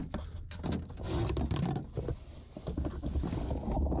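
Gear being rummaged and shifted by hand: irregular knocks, clatter and rustling as a nylon bag is pulled open and hard cases are moved.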